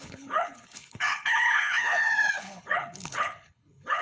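A rooster crowing once: a long call of about a second and a half, starting about a second in and dropping slightly in pitch near its end. A dog barks in short repeated calls before and after it.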